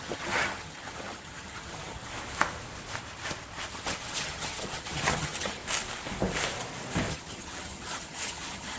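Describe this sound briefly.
Necktie fabric sliding and rubbing against a shirt collar and fingers close to the microphone: an uneven run of swishes, brushes and scratchy strokes as the tie is pulled through and tightened.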